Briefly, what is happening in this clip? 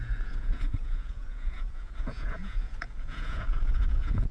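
Rumbling wind and handling noise on a body-worn camera's microphone, with scattered knocks and scrapes as a climber works down a rope over sandstone boulders.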